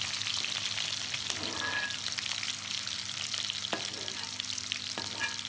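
Sliced onions frying in hot oil in a metal karahi: a steady crackling sizzle. A metal slotted spoon stirs them, knocking against the pan a couple of times in the second half.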